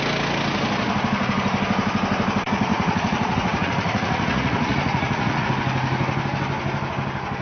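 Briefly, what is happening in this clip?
Engine of a MechMaxx portable band sawmill running steadily at speed.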